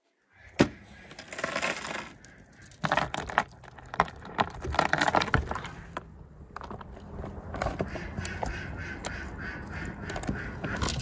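Metal hook and chain clinking and rattling as they are worked into a raw whole chicken, with irregular knocks and rustles of the bird being handled and a sharp click near the end.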